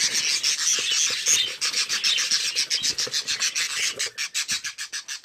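Agitated budgerigars in a cardboard shipping box giving a fast, raspy chatter of about ten pulses a second. The birds are angry and biting at the hand reaching in.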